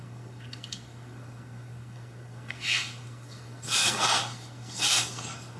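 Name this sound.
breathing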